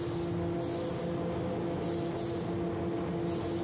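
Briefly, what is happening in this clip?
Gravity-feed automotive spray gun hissing as paint is sprayed onto a truck panel.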